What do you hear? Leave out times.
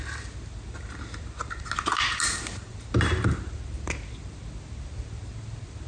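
Hands handling small plastic slime-making items and slime over a glass tray.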